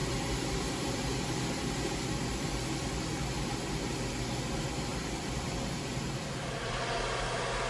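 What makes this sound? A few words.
engine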